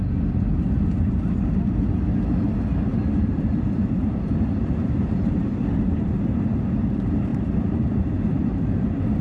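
Cabin noise of an Airbus A321-231 taxiing after landing: a steady low rumble from its IAE V2500 engines at idle and the wheels rolling over the concrete, heard from a window seat behind the wing.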